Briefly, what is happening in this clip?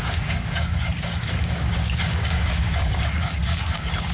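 Spinning reel being cranked on a topwater retrieve from a kayak: light, rapid, irregular ticking over a steady low rumble.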